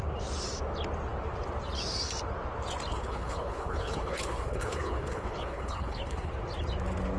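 A small hooked largemouth bass splashing at the water's surface as it is drawn in on a fly line, with scattered light clicks over a steady low rumble.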